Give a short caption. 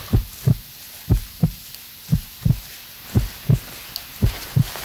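Footsteps of the person filming, walking on a dirt trail.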